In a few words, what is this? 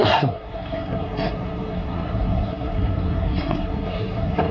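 sneeze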